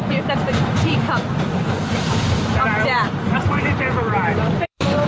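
Voices talking over the steady low rumble of a small amusement-park train ride running. The sound drops out completely for a moment about four and a half seconds in.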